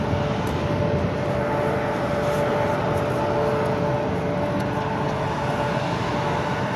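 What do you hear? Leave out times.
A tanker lorry's diesel engine running at low speed close by: a steady drone with a faint, steady whine over it.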